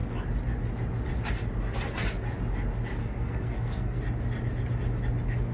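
Steady low hum of room noise, with a few brief scratchy clicks about one and a half and two seconds in.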